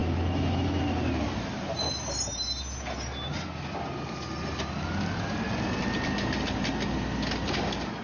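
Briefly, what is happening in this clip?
Automated side-loading garbage truck working its grabber arm: the engine revs up and down to drive the hydraulics, with a hydraulic whine that rises and falls in pitch as the arm lifts and lowers the cart. Sharp bangs come from the cart knocking against the arm and hopper, and air hisses from the truck now and then.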